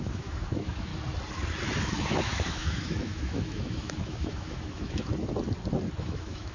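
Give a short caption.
Wind buffeting the microphone on a moving e-bike, over a constant low rumble from the ride and a faint steady hum that comes and goes.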